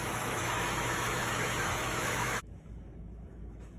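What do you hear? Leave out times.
Vacuum cleaner running.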